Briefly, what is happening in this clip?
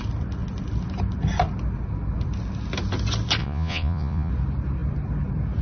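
Scattered light clicks and rustles of a smartphone and its plastic screen sheet being handled in its cardboard box, over a steady low hum.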